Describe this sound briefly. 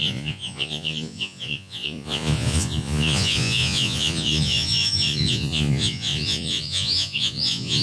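Songbird nestlings begging in the nest.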